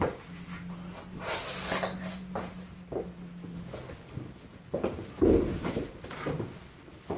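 Sneakered footsteps and clothing rustle on a laminate floor as a person walks off, with one loud heavy thump about five seconds in.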